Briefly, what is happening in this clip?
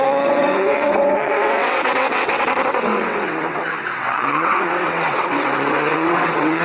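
BMW Z3 drift car being driven hard through a drift, its engine revving up and down repeatedly over the rush of spinning, squealing tyres.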